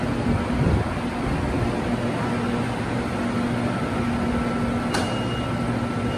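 A Skytrain EMU-B1 electric train standing at the platform after arriving, its equipment giving a steady hum with two held tones. There is a sharp click about five seconds in, shortly before the doors open.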